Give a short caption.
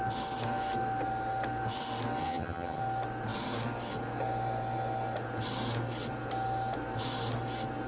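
Small 7-inch by 7-inch CNC mill drilling through-holes in copper-clad circuit board: a steady spindle whine and motor hum.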